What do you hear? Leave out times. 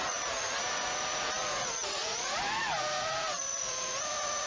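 Diatone Rabbit GT R349 HD FPV quadcopter's brushless motors and propellers whining in flight, picked up close by its own onboard camera. The pitch rises and falls continuously with the throttle.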